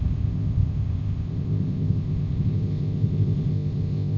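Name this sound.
engine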